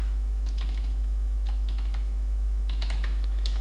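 Computer keyboard keys being pressed in irregular short clicks, over a steady low electrical hum.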